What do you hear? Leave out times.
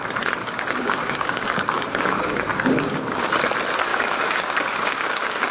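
Tennis crowd applauding: a dense, even patter of hand claps.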